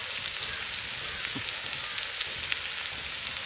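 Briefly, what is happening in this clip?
Chicken masala sizzling steadily in a tawa, with scattered small crackles, as the cooked-through chicken fry finishes on the heat.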